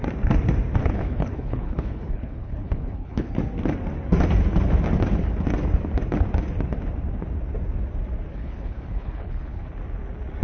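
Aerial fireworks shells bursting in quick succession: a dense run of booms and sharp cracks over a continuous low rumble, with the heaviest burst about four seconds in.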